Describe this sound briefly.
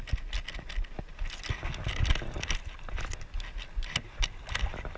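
Wind buffeting the microphone over a steady wash of sea, with rapid irregular clicking and rattling from a size-5000 spinning reel as it is cranked against a hooked fish.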